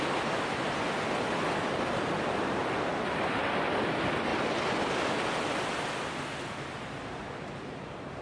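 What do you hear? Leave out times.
Ocean surf breaking and washing up a sandy beach, rising and falling in slow swells.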